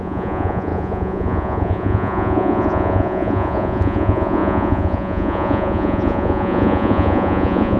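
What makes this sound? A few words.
engine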